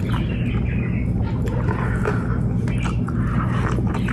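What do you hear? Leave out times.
A person biting and chewing a protein wrap rolled around asparagus: repeated mouth sounds and small clicks throughout, over a steady low hum.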